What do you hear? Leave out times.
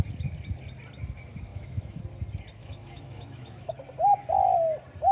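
Caged spotted dove cooing.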